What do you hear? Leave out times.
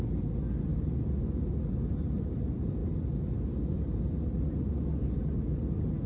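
Steady low rumble inside the cabin of an Airbus A320-216 in its climb after takeoff: the CFM56 engines and the airflow over the fuselage, even and unbroken.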